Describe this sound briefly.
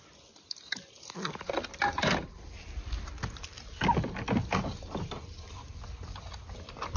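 Water splashing and dripping as wet plastic toy cars are handled in a tub of water, with scattered clicks and knocks of the toys.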